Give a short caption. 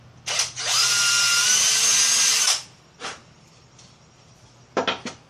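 Cordless drill with a quarter-inch bit boring a hole through a wooden yardstick.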